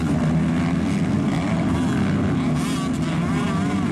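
A pack of MX2 motocross bikes racing up a hill together, many engines revving at once, their pitches rising and falling over one another.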